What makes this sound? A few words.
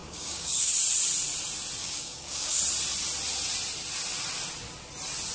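plastic wrap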